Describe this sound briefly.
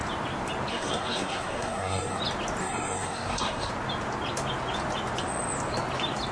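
Small birds chirping in short repeated phrases.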